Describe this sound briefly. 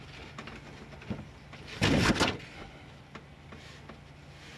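Handling noise inside a computer case: scattered light clicks and rustles as cables and parts are handled.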